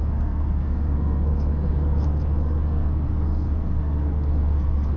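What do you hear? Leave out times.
Cabin sound of a 2001 Mini One R50's 1.6-litre four-cylinder petrol engine pulling the car along at a steady road speed, a constant low drone with tyre and road noise.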